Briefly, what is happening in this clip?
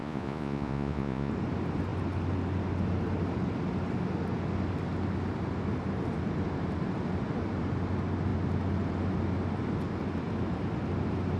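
Whitewater rapids of the upper Niagara River rushing steadily, a loud even roar of water, with a low steady hum underneath.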